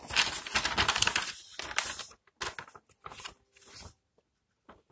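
A sheet of plain paper rustling and crinkling as it is handled, in several bursts over the first four seconds, then a few faint ticks.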